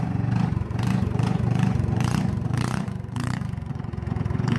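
Minibike's small engine running steadily while being ridden, a fast low putter.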